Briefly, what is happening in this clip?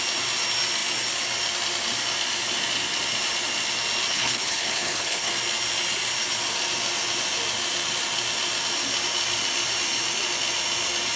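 Electric hair clippers running steadily, buzzing as they cut hair short on the sides and back of the head.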